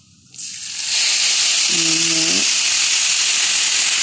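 Water poured into a hot frying pan of toasted vermicelli noodles, hitting the hot metal with a loud, steady sizzle and hiss of steam. The sizzle starts suddenly about half a second in and builds to full strength within about half a second more.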